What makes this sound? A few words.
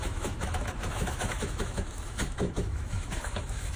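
windshield molding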